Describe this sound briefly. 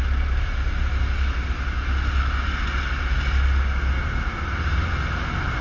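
Low wind rumble on the microphone over a faint, steady whir of a Walkera QR X350 Pro quadcopter hovering at a distance.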